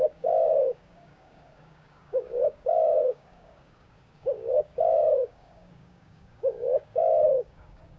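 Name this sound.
spotted dove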